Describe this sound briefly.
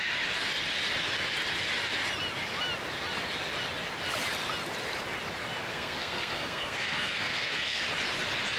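A breeding colony of Caspian terns calling, a dense unbroken chorus of many birds.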